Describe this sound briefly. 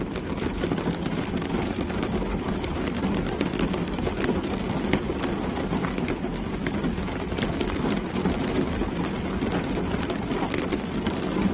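Gentle rain falling steadily on a car's roof, bonnet and windscreen, heard from inside the car, with many scattered sharp ticks of single drops.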